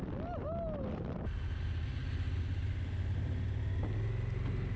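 Honda Africa Twin motorcycle engine running at a steady pace under way, with a hiss of wind and road noise; it cuts in abruptly about one and a half seconds in. Before that come a couple of short tones that slide up and down.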